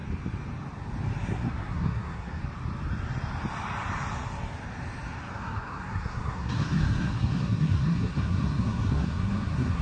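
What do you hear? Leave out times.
Turbofan engines of A-10 Thunderbolt II jets: first one aircraft passing low over the runway, its whine sliding in pitch.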